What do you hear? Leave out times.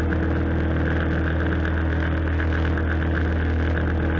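A small motorboat's engine running loud and steady at cruising speed, with no change in pitch or load.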